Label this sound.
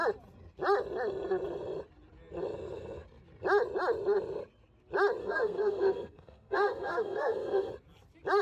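dog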